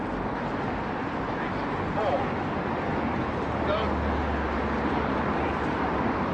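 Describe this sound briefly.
Steady outdoor background rumble and hiss.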